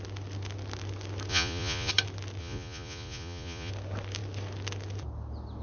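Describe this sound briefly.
Molten aluminum sizzling and crackling in a muffin-tin mold just after the pour.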